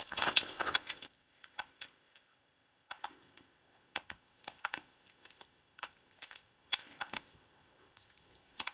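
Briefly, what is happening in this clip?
Meltwater dripping from icicles on a rock face: scattered drops ticking.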